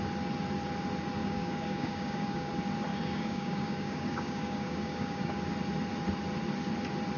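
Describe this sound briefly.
Boeing 737-700 cabin noise on the ground: a steady engine and air-conditioning hum with two constant whining tones over it.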